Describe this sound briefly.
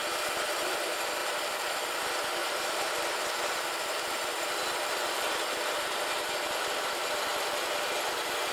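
Horizontal metal-cutting bandsaw sawing through a block of hot-rolled steel, a steady, even noise of blade on metal.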